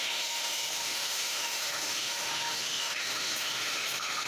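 Mustard, cumin and fenugreek seeds and fresh curry leaves sizzling steadily in hot oil in a kadai, the tempering (tadka) frying.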